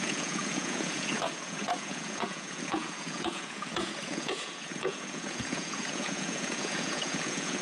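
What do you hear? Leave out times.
A knife blade chopping and splitting green bamboo.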